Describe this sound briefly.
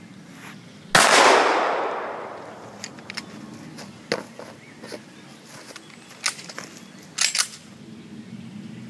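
Five pistol shots, each trailing off in a long echo: one shot.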